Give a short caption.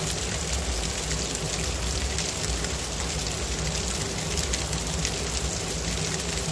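Small waterfall spilling down a rock face and splashing onto the stone below: a steady, even rush of falling water.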